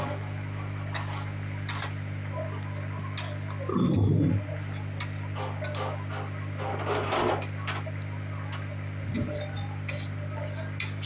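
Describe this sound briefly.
Metal ladle stirring rice, vegetables and water in an aluminium pressure cooker: irregular clinks and taps of the ladle against the pot.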